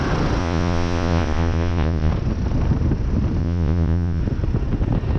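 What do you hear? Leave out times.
Racing kart engine running hard, with wind buffeting the onboard camera's microphone.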